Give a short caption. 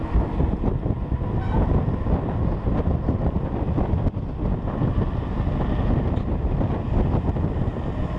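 Wind buffeting the microphone of a mountain bike moving at speed.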